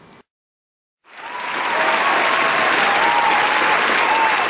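Crowd applauding, with a few voices calling out over it, starting after a short silence about a second in.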